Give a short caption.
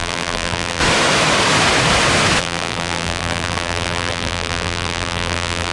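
Waterfall cascading down stepped rock ledges close by: a steady, loud rush of falling water.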